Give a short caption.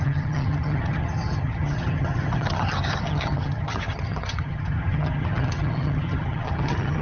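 Horse's hooves falling on soft arena sand at a walk and slow jog, soft uneven footfalls over a steady low rumble.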